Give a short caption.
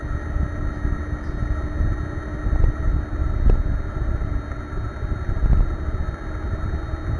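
Mack E7-460 diesel in a 2000 Mack CX613 dump truck running as it drives on a rough dirt haul road, heard from inside the cab: a heavy low rumble with a steady whine over it and a few knocks from the truck.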